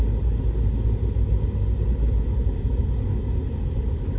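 Inside a moving car: a steady low rumble of engine and road noise.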